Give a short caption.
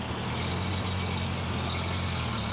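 Model A Ford's four-cylinder flathead engine running steadily, freshly fitted with a new head gasket, as the truck pulls away.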